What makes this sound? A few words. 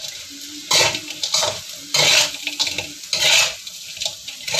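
wok stirring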